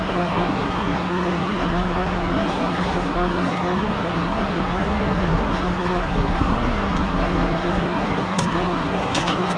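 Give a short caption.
A plastic zip tie is pulled tight with a quick ratcheting zip over a steady low hum, and a few faint clicks follow later.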